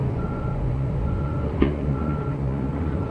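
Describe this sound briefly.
Diesel engine of heavy demolition machinery running steadily.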